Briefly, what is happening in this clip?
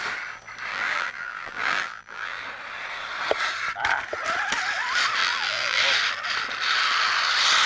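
Radio-controlled rock crawlers climbing rock: electric motor and gear whine rising and falling with the throttle over a steady low hum, with many clicks and knocks of tyres and chassis on the stone.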